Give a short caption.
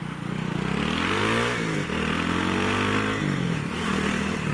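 Honda CB300R's single-cylinder engine idling at a standstill.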